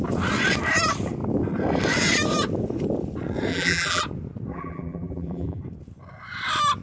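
A hen squawking repeatedly, about five short harsh calls a second or so apart, while a boxer dog sniffs at her. A low rumbling noise runs under the first few calls.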